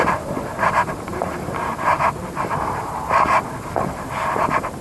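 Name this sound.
footsteps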